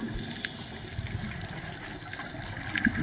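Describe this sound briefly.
Scuba diver's regulator breathing heard underwater.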